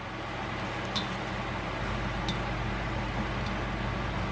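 Shrimp fried rice sizzling in a hot wok as it is stirred, a steady frying hiss over a low hum, with a few light clicks of the cooking spoon against the wok.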